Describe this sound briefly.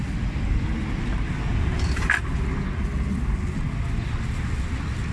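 Steady low rumble of street traffic.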